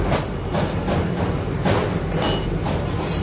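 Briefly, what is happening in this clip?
Gas burner running with a steady low rumble under an iron kadai, the hot mixture in it bubbling with frequent sharp pops and crackles.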